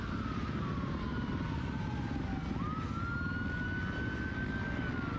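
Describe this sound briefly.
A siren wailing.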